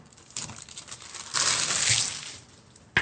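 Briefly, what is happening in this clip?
Foil wrappers of Bowman Chrome trading-card packs crinkling and tearing as they are ripped open by hand. The sound comes in short, irregular rustles.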